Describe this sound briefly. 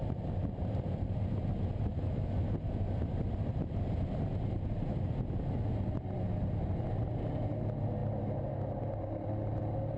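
1997 Mazda Miata's four-cylinder engine running hard on a race track, its pitch repeatedly rising and falling as the car accelerates and slows through the lap.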